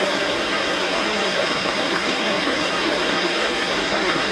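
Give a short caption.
Static from an old analog television receiving no signal: a steady, even hiss.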